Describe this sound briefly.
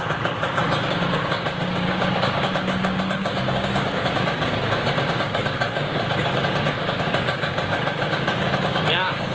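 Two single-cylinder two-stroke motorcycle engines, a Kawasaki Ninja 150 R and a Yamaha RX-King, idling together at a steady, even level.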